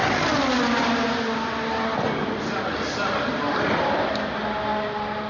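An IndyCar's twin-turbo V6 passing at speed, its engine note dropping steeply in pitch as it goes by. It then carries on as a fainter, falling drone as the car runs away toward the turn.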